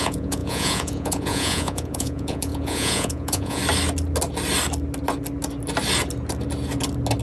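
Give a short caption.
Craft knife blade drawn along a metal ruler, slicing kraft paper into thin strips on a cutting mat: a quick series of short scraping cuts with small clicks and taps, sped up to double speed.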